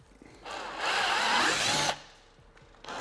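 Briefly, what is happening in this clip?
Cordless drill boring through a plastic trunk lid, opening the holes up to a little over 1/4 inch.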